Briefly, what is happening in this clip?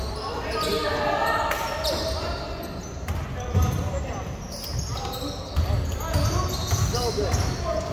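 Basketball dribbled and bouncing on a hardwood gym floor during play, with players and spectators calling out, echoing in the gymnasium.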